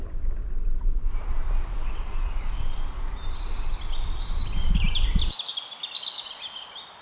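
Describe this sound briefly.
Several songbirds singing, a string of short chirps and phrases.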